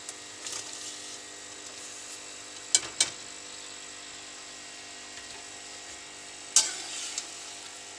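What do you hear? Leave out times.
Steel utensils clinking and scraping against a steel kadhai as mango pieces are tipped from a strainer into sugar syrup and stirred with a metal spatula.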